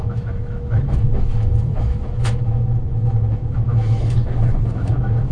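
Cabin running noise of a JR 651 series electric multiple unit under way: a steady low rumble with scattered light ticks, and one sharp click about two seconds in.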